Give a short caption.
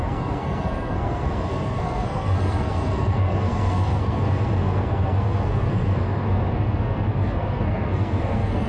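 Steady urban vehicle noise.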